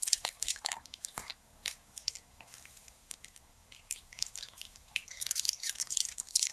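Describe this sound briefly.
A Pomeranian chewing and crunching mouthfuls of dog-friendly dakgalbi with cheese, close to the microphone. The wet, crunchy chewing comes in three bouts with short quiet pauses between them.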